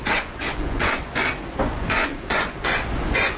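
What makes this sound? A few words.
spray can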